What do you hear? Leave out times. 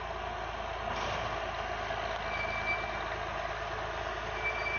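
Bucyrus dragline's engine running steadily under load as the machine swings and hoists its bucket.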